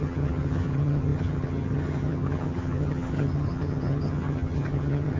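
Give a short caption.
Open-air ambience with a steady low rumble.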